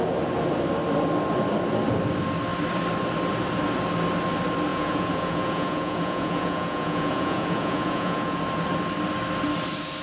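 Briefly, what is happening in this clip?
Northwood CNC stone machining center running under power.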